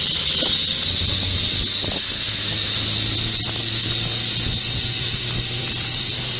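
Zipline trolley pulleys running along a steel cable at speed: a steady high whine with a low hum underneath, over a rushing hiss of air.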